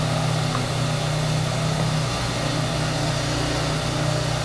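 Steady low hum with a faint even hiss behind it.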